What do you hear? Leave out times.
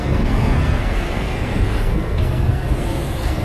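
City street ambience: a steady low rumble of road traffic going by.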